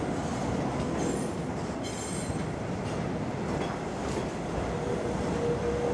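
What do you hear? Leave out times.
NYC Transit R41 work locomotive shoving a crane car over elevated subway track: steel wheels rolling and squealing on the curve over the running locomotive.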